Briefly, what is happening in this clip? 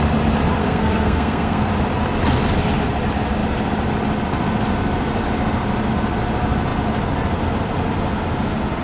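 Scania N94UB single-deck bus heard from inside the saloon, its engine pulling hard with a deep drone and a thin, slowly climbing high whine.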